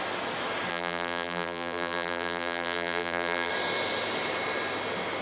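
Steady jet engine noise: a continuous rush with a faint high whine.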